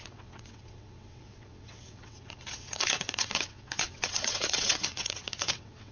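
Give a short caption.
Paper packaging being handled and torn: the iPad Air's paper protective wrap is peeled off, with bursts of crinkling and tearing.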